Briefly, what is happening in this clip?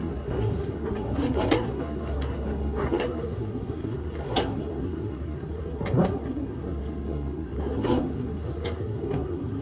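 Cat 320 excavator's diesel engine running steadily under hydraulic load, while the wide grading bucket scrapes across the soil slope.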